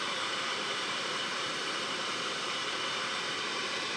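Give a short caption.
Forge air blower running with the fire, a steady rushing hiss with a faint hum.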